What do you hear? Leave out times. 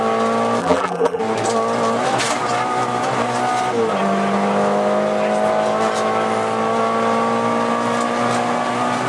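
In-cabin sound of a Volkswagen Golf II GTI 16V rally car's 16-valve four-cylinder engine revving hard through the gears. Its pitch climbs and drops back at each upshift.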